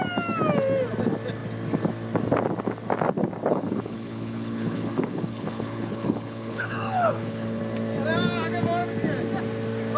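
A motorboat's engine runs at a steady drone while the boat is under way, with wind rushing on the microphone. Brief voices call out near the start and again near the end.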